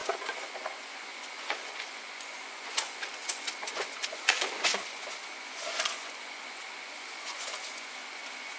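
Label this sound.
clicks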